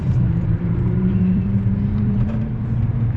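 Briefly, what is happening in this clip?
Boat motor running under way with a steady low hum.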